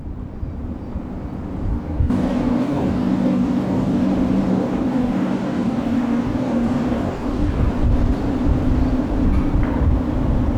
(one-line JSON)
{"title": "Rybí trh, Město, Opava, Czechia - Lešení na kostele ve větru", "date": "2020-08-04 23:32:00", "description": "Aiolská harfa vytvořená z kovového lešení na kostele Nanebevzetí Panny Marie, nahráno v noci a ve větru", "latitude": "49.94", "longitude": "17.90", "altitude": "270", "timezone": "Europe/Prague"}